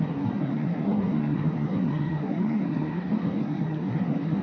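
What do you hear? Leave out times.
Cabin running noise inside an N700A-series Shinkansen car: a steady low rumble.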